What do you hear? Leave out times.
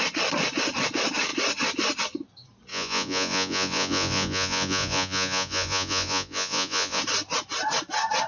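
Coconut flesh being grated by hand on a flat metal grater held upright in a stone mortar.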